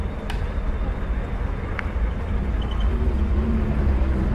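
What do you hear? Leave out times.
Street and traffic noise recorded while riding an e-scooter, with heavy low rumble from wind on the microphone.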